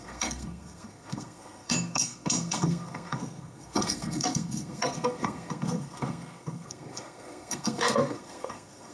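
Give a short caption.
Four-jaw lathe chuck being worked by hand: a steel T-handle chuck key and the chuck jaws clinking, clicking and scraping at irregular intervals, with quiet gaps between.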